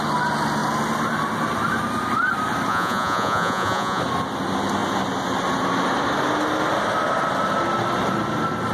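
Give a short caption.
Emergency-vehicle sirens wailing in slow rises and falls over steady road-traffic noise.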